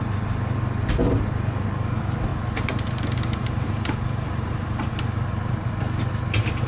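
Steady low hum of an idling vehicle engine, with one thump a little under one and a half seconds in and a few faint clicks, from pulling back a car's plastic front bumper and grille.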